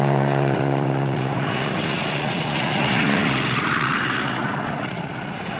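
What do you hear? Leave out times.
Grumman F6F Hellcat's Pratt & Whitney R-2800 radial engine droning steadily as the fighter flies overhead, the level swelling and easing slowly.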